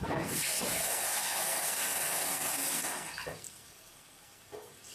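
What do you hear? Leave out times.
Rice being rinsed in a rice cooker's inner pot at a stainless steel sink: cloudy rinse water poured off into the sink.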